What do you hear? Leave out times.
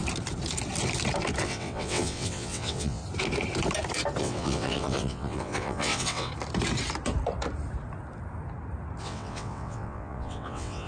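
Loose automotive wiring being pulled and handled, rustling and scraping with many quick clicks and taps of wire and plastic.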